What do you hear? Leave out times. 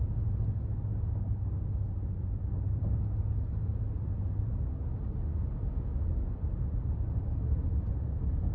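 Steady low tyre and road rumble inside a car's cabin as it drives at highway speed over an interstate bridge deck.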